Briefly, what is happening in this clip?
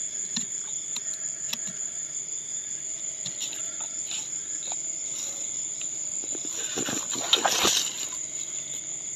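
A steady, high-pitched chorus of night insects such as crickets.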